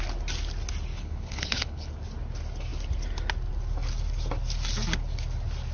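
Garlic mustard being picked by hand: leaves rustling and stems snapping in a string of short, sharp crackles.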